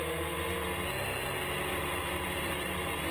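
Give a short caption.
Hexacopter's electric motors and propellers whining steadily, heard up close from the camera fixed to its frame.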